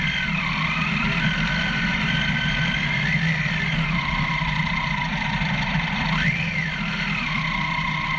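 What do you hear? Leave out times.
Motorcycle engine running on a rough dirt track, its pitch rising and falling again and again as the throttle is opened and closed, over a steady low drone.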